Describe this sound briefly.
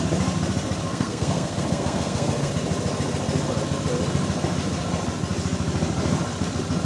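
Small boat motor pushing a wooden canoe, running steadily at an even speed.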